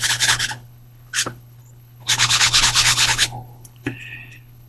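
Quick, even back-and-forth rubbing strokes of a hand tool on a small plastic model-kit part, faint. Two bursts of about a second each, one near the start and one past the middle, with a light click between.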